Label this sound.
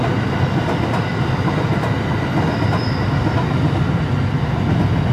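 freight train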